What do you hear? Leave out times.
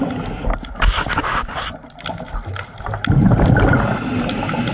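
Scuba diver's regulator breathing underwater.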